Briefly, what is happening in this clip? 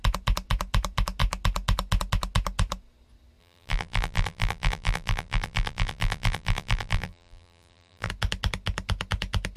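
Typing on a modded Redragon K617 Fizz mechanical keyboard with lubed Redragon Red linear switches, foam between plate and PCB, PE foam and MT3-profile ABS keycaps: a fast, even run of keystrokes, broken by a few short pauses.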